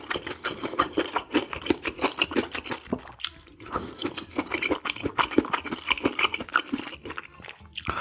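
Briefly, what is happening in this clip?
Close-miked eating: wet chewing of noodles and crunching of green onion kimchi stalks, with many quick mouth clicks.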